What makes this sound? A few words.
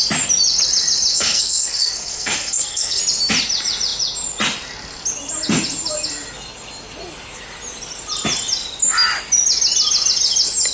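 bird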